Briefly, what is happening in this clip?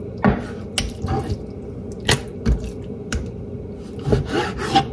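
Knife slicing raw chicken breast on a plastic cutting board: scattered taps and knocks of the blade on the board with soft rubbing between them.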